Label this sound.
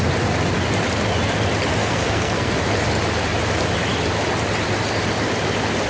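river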